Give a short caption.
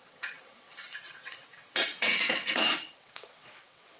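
Small plastic Mini-Z RC car chassis with wheels being set down on a hard tabletop: a few light ticks.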